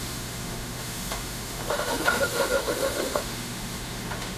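Sliced onions, red and yellow peppers and garlic sizzling in olive oil in a sauté pan over a gas burner, being stirred. About two seconds in comes a louder scrape with a ringing note lasting about a second and a half.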